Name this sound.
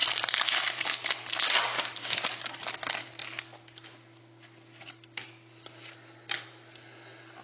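foil wrapper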